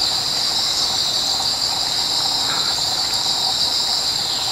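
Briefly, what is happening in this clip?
Continuous high-pitched chirring of insects, a steady unbroken drone with a fast pulsing texture.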